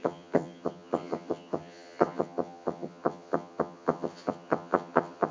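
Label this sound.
tapping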